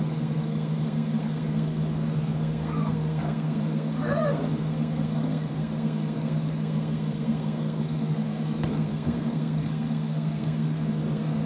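Four-week-old puppies giving a few faint, short squeaky whines, about two and a half and four seconds in, over a steady low hum.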